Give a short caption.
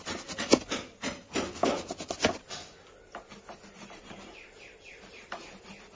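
A large kitchen knife chopping through a banana flower onto a cutting board.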